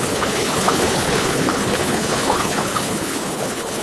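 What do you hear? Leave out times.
Gentle lapping and sloshing of shallow water.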